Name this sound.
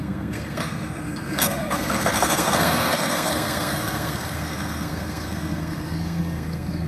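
ducted fan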